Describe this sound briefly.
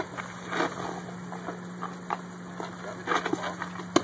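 Shoes scuffing and stepping on a dirt pitcher's mound during a pitching delivery and the walk back.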